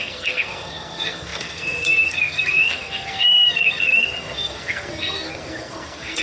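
A bird chirping and whistling in short wavering phrases, loudest around the middle, with a few light clinks of metal spoons against ceramic bowls.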